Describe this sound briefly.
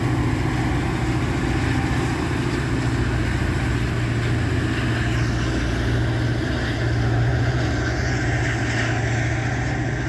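Caltrain diesel locomotive, an EMD F40PH, pulling away with its train: the engine's steady low drone under a slowly rising whine as it gathers speed.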